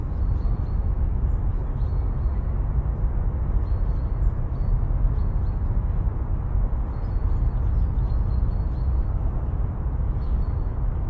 deep city traffic hum heard from the terrace of Tivoli castle, around noon.
(Sony PCM D50, DPA4060))
Ljubljana, Slovenia, November 2012